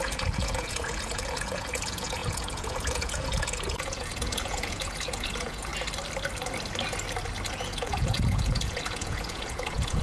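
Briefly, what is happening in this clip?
Steady trickling of water from a garden pond.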